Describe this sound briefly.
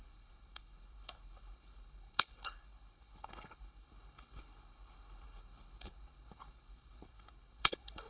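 Unpacking pliers from their cardboard backing card: small spring-loaded snips cutting the card, with card and plastic rustling and tearing.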